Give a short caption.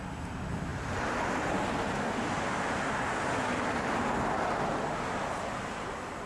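A road vehicle passing by.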